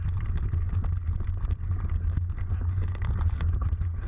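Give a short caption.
Riding noise picked up by a bike-mounted camera on a rough dirt trail: a steady loud low rumble with frequent knocks and rattles as the bike goes over the ground.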